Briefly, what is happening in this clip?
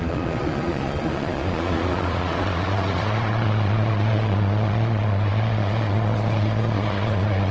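Airliner engines on the runway: first a regional jet's engines with a broad rush and a thin steady whine.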